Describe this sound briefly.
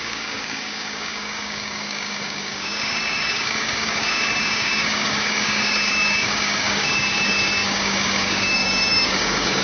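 Car alarm siren cycling through its tones: a fast warble, slower sweeps, falling chirps.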